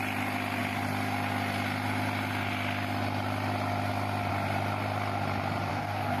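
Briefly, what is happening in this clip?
New Holland 5620 tractor's diesel engine running steadily under load as it pulls a 15-tine cultivator through the soil.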